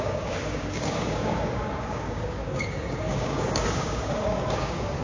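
Badminton hall ambience: a few sharp shuttlecock hits from rackets on neighbouring courts, over the steady background noise of a large hall.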